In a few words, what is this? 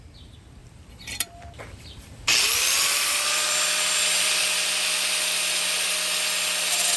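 power tool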